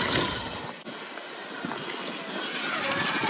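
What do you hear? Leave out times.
Bike tyres rolling on pavement with a steady hiss, swelling and fading as a rider passes.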